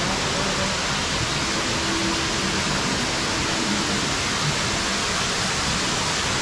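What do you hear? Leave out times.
Steady rushing of falling water in the dark ride's cave, a constant loud hiss with faint low tones beneath it.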